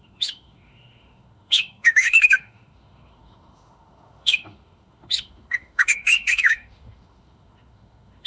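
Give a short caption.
White-eared bulbul singing.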